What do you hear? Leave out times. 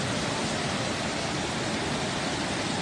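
Iguazu Falls' water rushing down, heard as a loud, steady, even wash of noise with no change.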